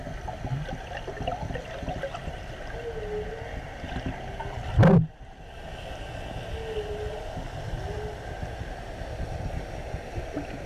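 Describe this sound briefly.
Underwater camera sound.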